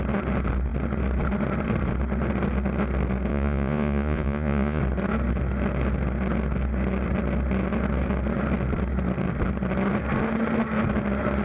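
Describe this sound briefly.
Jersey speed skiff's engine running hard at speed, with wind and water rush over the boat.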